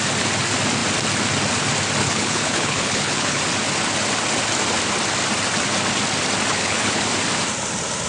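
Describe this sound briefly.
Steady rush of running water in a small irrigation ditch.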